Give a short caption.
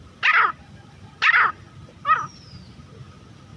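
Grey francolin calling with sharp, shrill repeated notes.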